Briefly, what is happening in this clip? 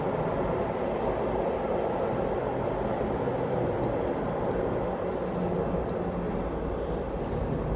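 Funicular car running steadily along its rails, a constant even running noise heard from inside the cabin.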